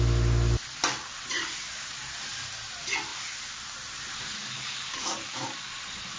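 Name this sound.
frying food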